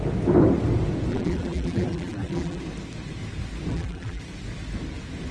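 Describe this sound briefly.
Thunderstorm: steady rain with rolling thunder.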